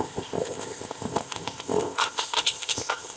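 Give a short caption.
Sped-up digging: a shovel working the ground in rapid, irregular clicks, knocks and scrapes.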